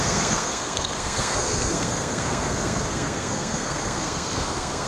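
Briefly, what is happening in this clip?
Surf breaking and foaming around a small dinghy at the water's edge, with strong wind buffeting the microphone.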